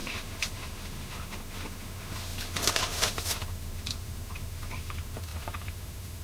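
A person chewing a mouthful of steak-and-cheese sub, with small wet mouth clicks. A louder crackle of paper or plastic comes about two and a half seconds in. A steady low hum runs underneath.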